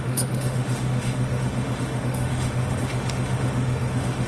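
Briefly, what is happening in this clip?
Metal clinks and clicks from the hardware of a rescue strut and its ratchet strap as it is set up.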